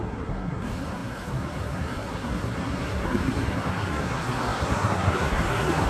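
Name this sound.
road traffic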